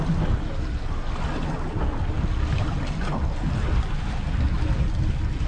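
Steady wind buffeting the microphone aboard a fishing boat at sea, with the wash of the water beneath it.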